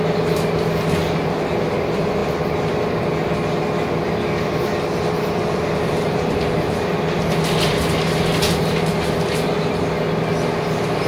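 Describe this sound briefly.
Interior of a moving city bus: a steady drive hum and road rumble with a few brief rattles.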